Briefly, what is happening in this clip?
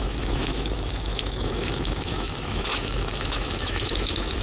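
Water spraying from a garden hose onto bare soil, a steady hiss and patter, with a few short chirps now and then.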